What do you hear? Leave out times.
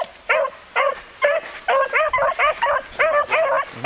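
Beagle hounds giving mouth while working a scent trail.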